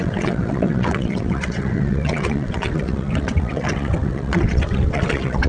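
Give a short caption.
Small waves lapping and slapping against a boat's hull, with irregular little splashes, over a steady rush of wind and water.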